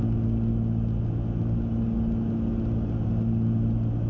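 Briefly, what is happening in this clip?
Cabin drone of a Cessna 310Q's twin Continental six-cylinder engines and propellers in flight on approach, steady with a slow regular throb.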